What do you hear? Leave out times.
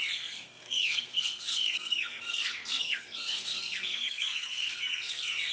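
A flock of mynas squawking continuously in dense, overlapping harsh calls, the scolding chatter of birds fighting over food.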